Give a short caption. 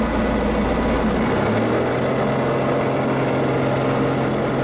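Diamond DA40 single-engine propeller plane's engine running steadily at low power while taxiing, heard from inside the cockpit.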